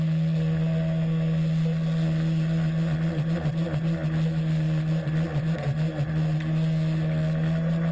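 SuperTigre nitro engine of an Aquacraft R/C airboat running fast with its air propeller: a loud, steady, high drone. From about three to six seconds in, the pitch wavers and the sound flutters rapidly, then it steadies again.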